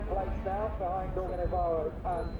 moto two free practice one ... maggotts ... dpa 4060s to MixPre3 ...
Towcester, UK, 27 August 2021, 10:55